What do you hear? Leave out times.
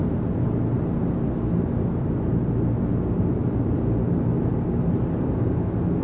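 Fiat Panda 1.0 BSG mild hybrid cruising at steady speed: its naturally aspirated 1.0-litre three-cylinder petrol engine runs at constant revs under a steady haze of road and wind noise, with a low, even hum.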